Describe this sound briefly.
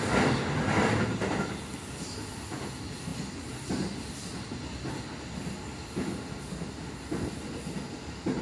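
Commuter electric train running at speed, heard from inside the passenger car: a steady rumble of wheels on rail with scattered rail-joint clicks.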